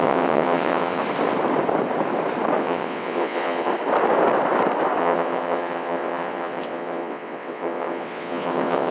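Choppy, wind-driven lake waves washing and splashing over a rock edge onto a flooded walkway, swelling and easing every few seconds, with wind buffeting the microphone.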